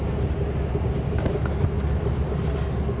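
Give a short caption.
Diesel transit bus's Caterpillar C13 ACERT engine running steadily, heard from inside the bus.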